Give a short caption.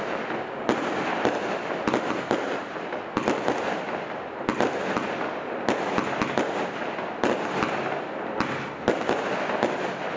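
A 110-shot consumer firework cake firing in quick succession: rapid launch thumps and aerial bursts.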